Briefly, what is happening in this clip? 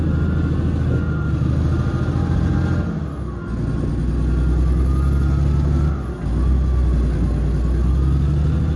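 Komatsu D85EX bulldozer's diesel engine working under load, its note shifting several times as the load changes.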